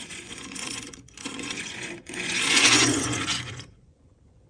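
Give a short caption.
Toy pickup truck wheeled across the wooden table.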